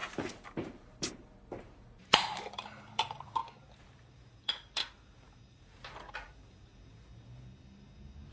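A metal teaspoon and a metal screw lid clinking against a glass jam jar: a handful of sharp chinks, some ringing briefly, over a few seconds, then quiet.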